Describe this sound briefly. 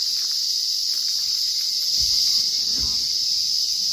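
A chorus of cicadas keeps up one steady high-pitched drone.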